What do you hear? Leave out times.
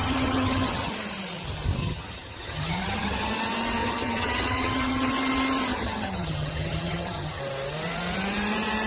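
Electric drill boring holes through sheet metal: the motor whine dips as the bit bites under load and climbs back as it eases, over and over.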